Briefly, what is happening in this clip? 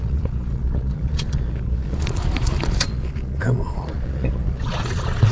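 Boat motor running low and steady.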